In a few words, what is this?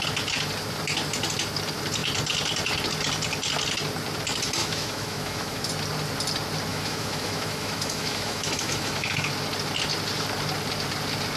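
computer keyboard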